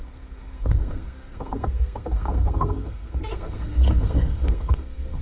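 Knocks, bumps and clatter of a Hobie plastic kayak and its gear being handled alongside a dock, over a low rumble. The noise starts about a second in.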